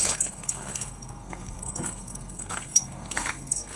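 Light metallic jingling and clicking, in scattered short bursts, mixed with knocks from handling the phone.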